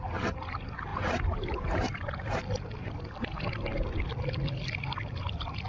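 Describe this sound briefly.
Water from a garden hose pouring and splashing into a bucket that is already full of water, with many small splashes as a hand is held in the stream.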